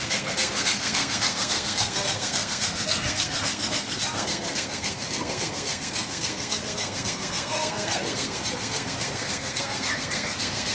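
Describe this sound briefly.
Supari (areca nut) grading machine running, its shaking perforated sieve screens jostling cut areca-nut pieces. The result is a dense, steady rattling hiss with a fast, even pulse.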